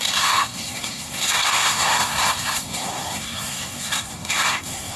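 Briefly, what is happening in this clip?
Dry packed-sand chunks crushed and crumbled by hand.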